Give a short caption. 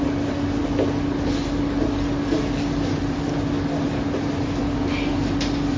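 C151A metro train's passenger doors and the platform screen doors sliding open.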